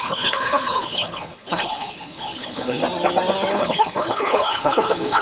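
Chickens clucking: short, repeated clucks that come thicker in the second half.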